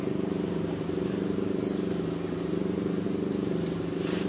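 Steady engine hum, several low tones held level throughout, with a brief high chirp about one and a half seconds in and a short hiss near the end.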